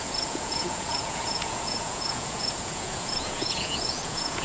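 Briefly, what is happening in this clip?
Insects calling.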